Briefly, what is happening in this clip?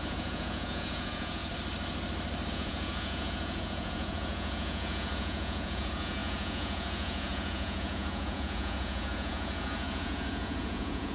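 Sawmill band saw running steadily as it cuts lengthwise through a waru log: a constant, unbroken machine drone.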